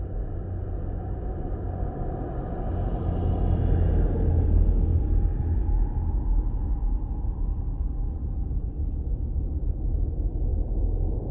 Utena, Lithuania, inside long pipe
Some building works. Long, about 50 m pipe lying at the side of a road. Drones and resonances recorded with a shotgun microphone inside the pipe.